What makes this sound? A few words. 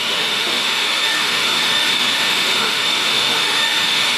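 table saw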